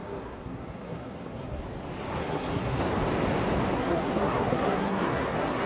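Ocean surf washing onto a sandy beach, mixed with wind on the microphone; the rush grows louder about one and a half seconds in and holds.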